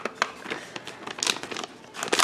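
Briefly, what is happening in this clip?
Holographic foil mailer bag crinkling in irregular crackles as it is handled.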